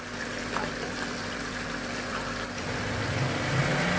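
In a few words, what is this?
frying food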